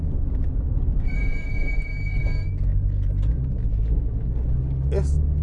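Steady low drone of the Skyline GT-R's RB26 twin-turbo straight-six and its exhaust, muffled by an inner silencer, heard from inside the cabin while driving. About a second in, a steady high-pitched squeal lasts roughly a second and a half.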